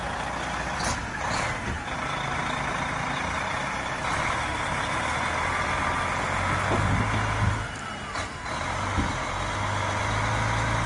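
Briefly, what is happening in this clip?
Cabover semi truck's diesel engine running at low speed as the truck pulls out, with a few short sharp hisses or clicks along the way.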